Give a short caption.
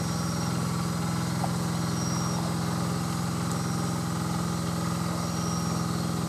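Engine running at a steady idle, a continuous low hum.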